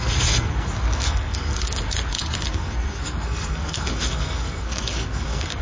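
Rustling and small irregular crackles from a gloved hand handling a cluster of oyster mushrooms on a log, over a steady low rumble.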